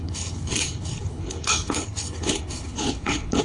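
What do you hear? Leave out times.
Handheld pipe cutter being worked around metal tubing to cut a fork preload spacer.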